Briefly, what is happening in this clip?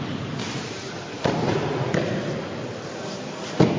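Aikido breakfalls.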